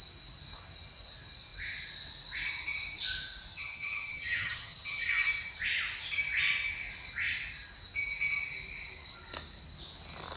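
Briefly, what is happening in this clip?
Steady high-pitched drone of forest insects.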